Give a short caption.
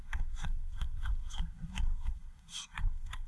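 Stylus tapping and scratching on a tablet's glass screen while handwriting: a quick, irregular run of small ticks with a few short scratchy strokes between them.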